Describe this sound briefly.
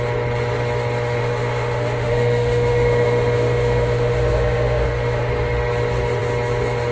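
A steady electrical hum made of several fixed tones, over low room rumble.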